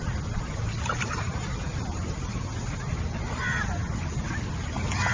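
Water sloshing faintly as a cast net is hauled in and gathered by hand in waist-deep pond water, over a steady low rumble. A few faint short chirps come about a third of the way in and again near the end.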